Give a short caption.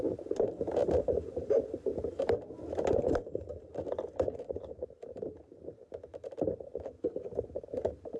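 Irregular knocks, scrapes and rumbling from a phone camera being handled and moved, with no stitching rhythm from the longarm machine.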